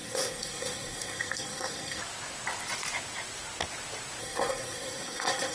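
A puppy splashing and lapping at water in a plastic basin: scattered, irregular soft wet sounds, with one sharp knock about three and a half seconds in.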